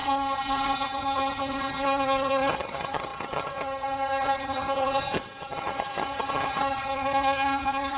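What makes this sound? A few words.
ship horn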